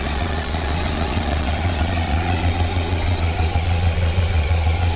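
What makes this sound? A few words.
motorcycle engine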